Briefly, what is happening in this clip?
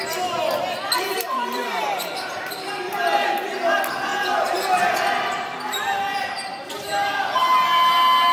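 A basketball bouncing on an indoor court, with voices and crowd noise echoing through the hall.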